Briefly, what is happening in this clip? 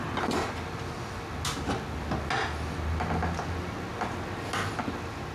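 Scattered clicks and snaps of pliers and stiff 10-gauge copper wires being handled in a metal electrical junction box.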